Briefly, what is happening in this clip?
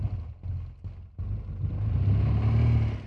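BMW R1200GS flat-twin boxer engine running steadily at road speed.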